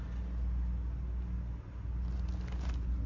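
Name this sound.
plastic bag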